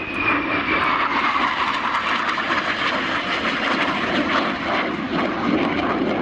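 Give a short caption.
McDonnell Douglas F/A-18 Hornet's twin jet engines at high power on a display pass.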